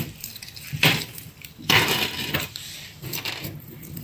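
Gold-coloured metal chain necklaces and bracelets being handled: a few sharp clinks and rustles, the two loudest about a second in and just under two seconds in.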